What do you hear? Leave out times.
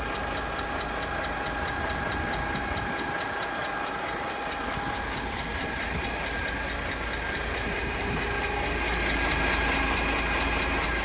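DAF XF106 tractor unit's 12.9-litre PACCAR MX-13 straight-six diesel idling steadily, with a low rumble that swells and eases.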